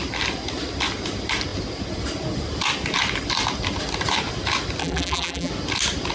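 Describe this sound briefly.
Plastic Rubik's cube being turned by hand: irregular quick clicks of the layers snapping round.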